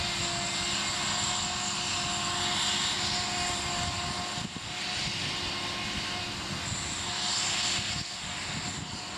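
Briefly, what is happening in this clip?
Claas Jaguar forage harvester chopping rye, its engine and chopper running with a loud, steady drone and a steady whine on top, with the tractor hauling the silage trailer alongside.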